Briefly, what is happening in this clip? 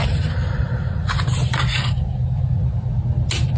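Tarot cards being handled and laid on a wooden tabletop: soft swishes of cards sliding and a few sharp clicks as cards are set down, over a steady low hum.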